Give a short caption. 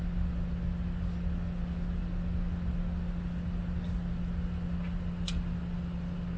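Airliner cabin noise from a window seat as the plane rolls along the runway.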